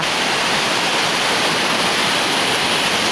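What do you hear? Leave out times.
Surf washing onto a shallow sandy beach: a steady rush of water that swells slowly.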